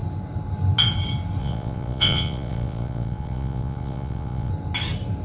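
A small stainless-steel bowl clinks lightly against a frying pan three times while mustard oil is poured from it, about a half, two and four and a half seconds in, each clink ringing briefly over a low steady hum.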